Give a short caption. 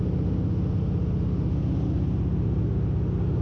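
Single-engine propeller airplane's engine and propeller running steadily in flight, heard from inside the cockpit.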